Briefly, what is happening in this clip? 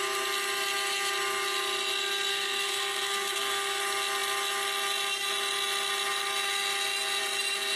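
CNC flatbed cutter's router spindle milling through an acrylic sheet: a steady whine with small, irregular ticks as the bit cuts the plastic.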